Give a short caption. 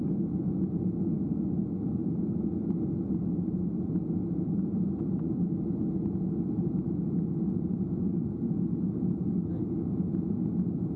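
Boeing 737-800 jet engines at takeoff power heard from inside the cabin: a steady, loud, low engine noise that does not change through lift-off and the climb-out.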